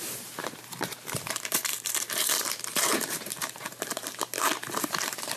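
Foil wrapper of a Topps Chrome football card pack crinkling and tearing as it is ripped open by hand, with scattered clicks of cards being handled. The louder crackles come about two to three seconds in and again near five seconds.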